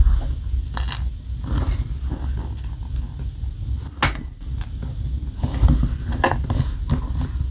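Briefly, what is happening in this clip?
Plastic opening pick scraping and clicking along the edge of an iPhone 16 Pro as the glued-down screen is pried free of the frame: scattered small ticks and scrapes.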